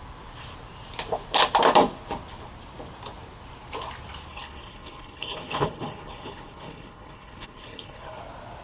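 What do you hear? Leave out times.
A steady, high insect chorus of crickets, with a few scattered sharp knocks and clatters.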